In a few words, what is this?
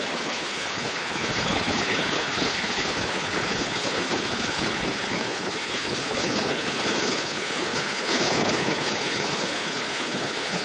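jet airliner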